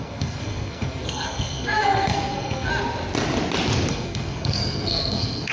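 Basketballs bouncing on a hard gym floor, with a few sharp thuds in the second half, and children's voices calling out.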